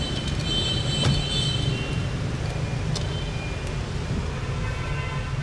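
A single sharp click about a second in, over a steady low hum: a car seat's adjustment mechanism being worked.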